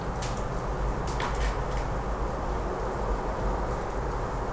Utena, Lithuania, abandoned building
abandoned soviet military base, buildings with no windows...listening to the distant hum of a city